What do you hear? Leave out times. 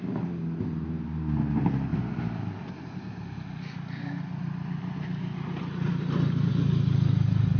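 Loud exhaust of a Toyota Camry driving up.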